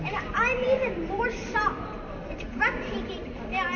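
A young boy speaking into a handheld microphone, with murmur of people around him in a large room.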